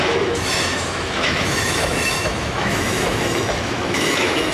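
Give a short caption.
Freightliner coal hopper wagons rolling past on curved track.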